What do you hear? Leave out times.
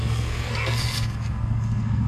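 Electric RC cars' motors whining in several short rising and falling spurts as they accelerate and back off, over a steady low hum.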